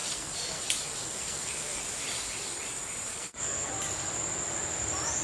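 Steady high-pitched drone of jungle insects, with a few faint chirps and a single sharp click about a second in. The sound cuts out for an instant a little past halfway, then the drone carries on.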